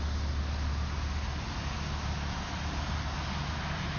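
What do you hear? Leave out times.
Freeway traffic on rain-soaked pavement: a steady hiss of tyres on wet road with engine rumble underneath, changing abruptly a few times where the footage is cut.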